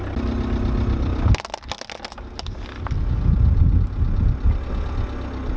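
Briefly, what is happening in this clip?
Car engine idling steadily.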